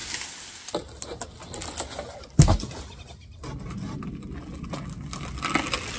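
Pole saw working at a dead tree branch overhead, with repeated short strokes through the second half. A single heavy thump sounds about two and a half seconds in.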